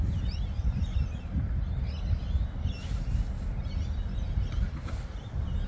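Small birds chirping and twittering in short calls throughout, over a constant low rumble. Brief hissy bursts come about three seconds in and again near five seconds.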